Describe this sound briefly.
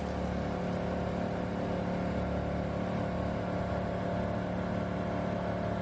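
Heavy engine running steadily at a constant speed.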